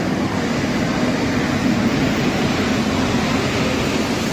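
A locomotive-hauled passenger train pulls in alongside the platform, with steady noise from the locomotive and from wheels rolling on the rails as the coaches pass close by.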